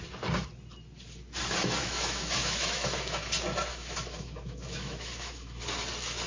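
A refrigerator door is pulled open with a thud about one and a half seconds in, followed by rummaging and the clatter of food containers being taken from the shelves.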